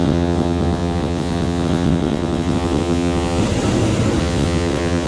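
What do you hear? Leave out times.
High-pressure water jets of a Karcher Opti Wash 8000 in-bay automatic car wash blasting against the car, heard from inside the cabin as a loud, steady rushing spray.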